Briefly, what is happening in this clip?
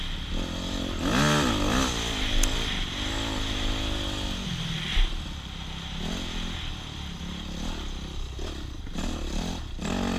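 Enduro dirt bike engine revving up and down over and over as it is ridden, its pitch rising and falling with the throttle.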